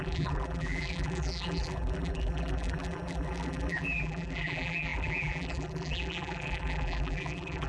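Small birds chirping now and then in short, quick notes over a steady low background rumble.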